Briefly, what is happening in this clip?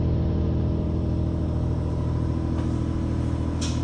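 A JR Hokkaido H100 DECMO diesel-electric railcar pulling away from a station and running on, heard from inside the passenger cabin. Its engine drones steadily.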